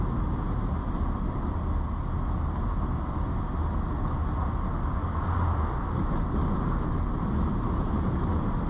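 In-cabin sound of a 1988 Mercedes-Benz 560SL under way: its V8 running steadily under tyre and road noise, a continuous low rumble with no sudden events.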